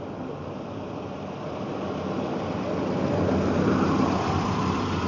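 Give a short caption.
Renault Twingo Gordini's 1.2-litre 100 hp engine: the car drives past slowly over cobblestones, its sound swelling and fading.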